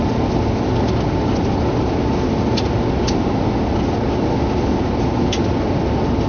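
Laguna Revo 1836 wood lathe running steadily while a cloth charged with abrasive paste is held against the spinning pine box to polish it. Three short light ticks come through in the middle.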